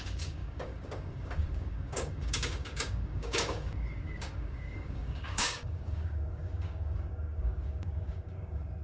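Steel cover of an old ITE indoor load center being handled and taken off: a series of separate metallic clicks and knocks, the sharpest about five and a half seconds in as the cover is set down against the wall. A low steady hum runs underneath.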